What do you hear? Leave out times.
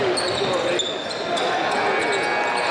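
Live sound of an indoor basketball game: a basketball bouncing on the hardwood among the voices of players and spectators, echoing in a large gym.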